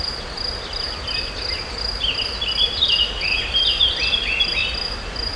Zona Turro, Muggio, Svizzera - S. Giovanni - Muggio, Switzerland
This soundscape was recorded next to the Breggia river in Valle di Muggio (Ticino, Switzerland), in the evening.
Bird's songs, crickets, insects, river.
It is a binaural recording, headphones are recommended.
Summer Solstice June 21, 2021
Ticino, Schweiz/Suisse/Svizzera/Svizra, 21 June 2021